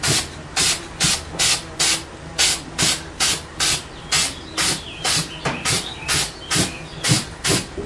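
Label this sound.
spray paint can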